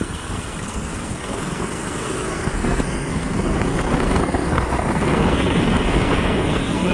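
Loud, steady rushing noise of a moving vehicle, wind on the microphone mixed with engine noise, growing a little louder in the second half.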